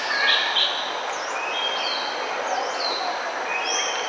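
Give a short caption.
Small birds chirping in the surrounding trees: many short, high chirps and brief whistles overlapping, over a faint steady background hiss.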